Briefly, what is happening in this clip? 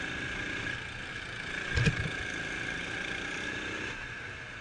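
Sodi RX7 kart engine running at racing speed, with a steady high whine over the engine note that grows louder as the kart picks up pace. A few sharp thumps break in.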